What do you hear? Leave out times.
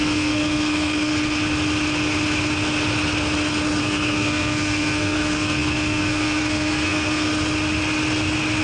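Suzuki Katana motorcycle engine with a Super Combat aftermarket muffler running at a steady cruise under constant wind rush.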